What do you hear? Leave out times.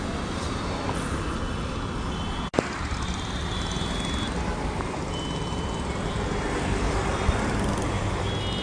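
Road traffic noise: a steady hum of engines and tyres from a jammed road below.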